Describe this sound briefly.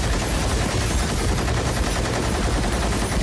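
A large mounted machine gun firing continuously, a rapid unbroken stream of shots with a heavy low end.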